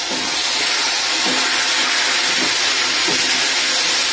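Vegetables and thick curd sizzling in a hot non-stick kadai while being stirred with a wooden spatula: a steady hiss, with a few soft scraping strokes.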